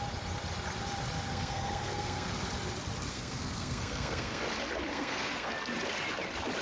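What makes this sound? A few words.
wading water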